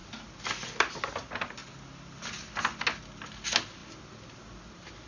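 Notebook pages being turned by hand: a handful of short, faint paper rustles between about a half and four seconds in.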